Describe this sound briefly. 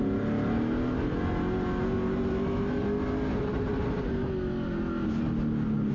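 Race truck's engine heard from inside the cockpit at racing speed.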